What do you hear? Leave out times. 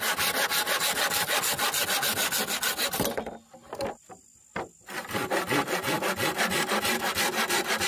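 Hand saw cutting through a green bamboo culm in long runs of quick back-and-forth strokes, stopping briefly a few times.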